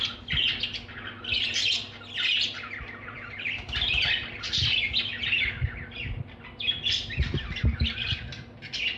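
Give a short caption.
A group of pet budgerigars chattering: a continuous stream of quick chirps and warbles.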